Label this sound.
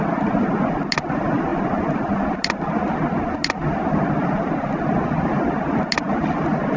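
computer mouse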